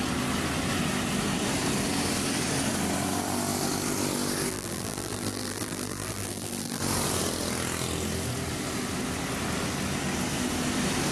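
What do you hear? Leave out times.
A pack of quarter midget race cars lapping a dirt oval, their single-cylinder Briggs & Stratton Animal engines running together at full throttle.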